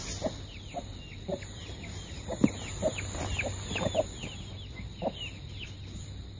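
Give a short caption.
Hen clucking now and then while young chicks peep in many short falling notes, all fairly faint, over a steady high hiss.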